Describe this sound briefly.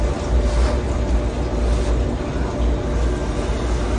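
A person blowing steadily across wet acrylic pouring paint on a canvas, over a constant low rumble.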